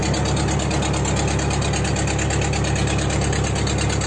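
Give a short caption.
Fishing boat's engine running steadily, with an even low hum that does not change.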